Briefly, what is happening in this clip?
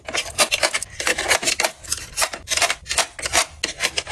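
Glass skincare bottles and plastic makeup packages handled and set into an acrylic organiser and a drawer: many close clicks, taps and rustles.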